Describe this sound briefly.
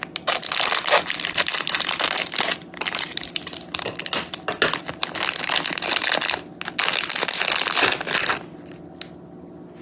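Plastic wrap crinkling and tearing as it is peeled off logs of foam beads (floam), in repeated bursts with short pauses.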